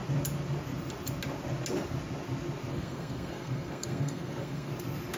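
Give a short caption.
A handful of light, irregular clicks and ticks as small screws and metal parts are handled and started by hand into a Bambu Lab P1S 3D printer's hot end, over a steady low hum.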